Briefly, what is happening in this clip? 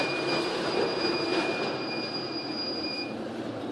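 Waves crashing over a ship's bow in heavy seas.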